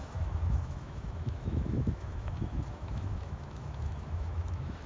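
Spent potting soil being scraped and dug by hand in a plastic pot: soft, irregular scuffs and crumbling, over a steady low rumble.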